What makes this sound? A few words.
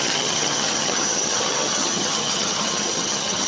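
electric motor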